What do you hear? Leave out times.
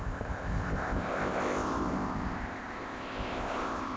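Cars passing on the road close by, tyre and engine noise swelling and fading a few times, with wind buffeting the microphone.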